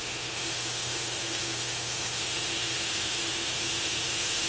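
Paneer and vegetable skewers sizzling steadily on a greased ridged grill pan as they are turned over, with a steady low hum underneath.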